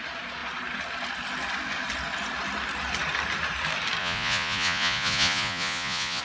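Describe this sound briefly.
HO scale model train running on the layout's track: a steady rolling hiss with scattered light clicks.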